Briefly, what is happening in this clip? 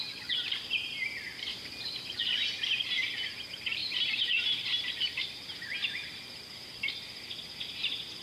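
Wild birds calling.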